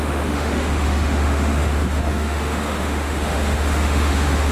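A steady, loud low engine rumble, with a wash of outdoor noise over it.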